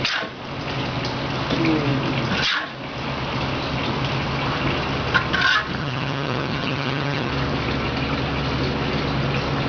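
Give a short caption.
Steady hissing of beef rendang cooking in a large wok at its late, dry stage, over a low steady hum. A few short scrapes of the metal spatula against the wok break in now and then.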